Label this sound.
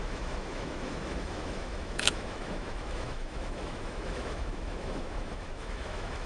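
camera shutter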